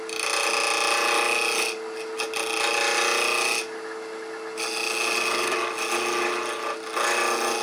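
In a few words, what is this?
wood lathe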